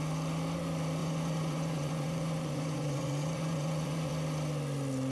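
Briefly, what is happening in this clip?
Diesel engine of a Case earthmoving machine running steadily at high speed.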